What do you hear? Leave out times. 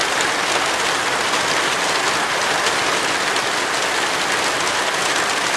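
Rain falling steadily: a dense, even hiss with no let-up and no separate drops or knocks standing out.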